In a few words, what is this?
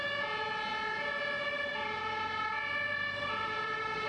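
fire engine siren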